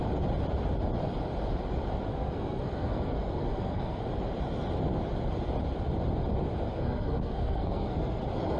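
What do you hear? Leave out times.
Ocean surf churning and washing steadily in whitewater, mixed with wind noise on the microphone.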